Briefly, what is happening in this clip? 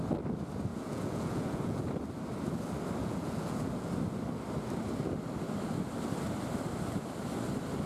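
Storm surf breaking and washing up a sandy beach, with strong gusty wind rumbling on the microphone; a loud, steady rush with no let-up.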